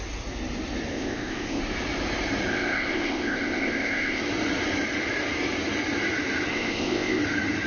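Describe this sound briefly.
Freight-type track-maintenance train of ballast-cleaning wagons, hauled by the DB Bahnbau class 233 'Ludmilla' diesel locomotive 233 493, passing on the rails. The rumble builds as it approaches.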